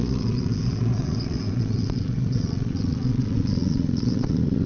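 Small boat's outboard motor running steadily with a low, fast throb. Two faint clicks come about two seconds and four and a half seconds in.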